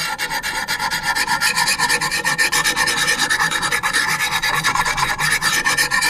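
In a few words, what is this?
sharpening stone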